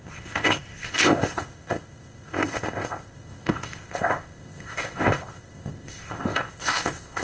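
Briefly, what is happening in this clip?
Pages of a large, heavy encyclopedia being turned and handled: irregular papery rustles with a few sharp taps, over a faint steady low hum.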